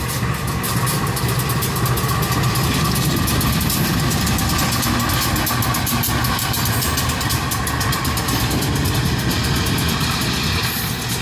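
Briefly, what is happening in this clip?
A diesel-electric locomotive running light at shunting speed, its engine rumbling steadily.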